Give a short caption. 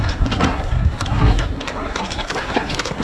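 Footsteps of trail runners walking up a rocky path.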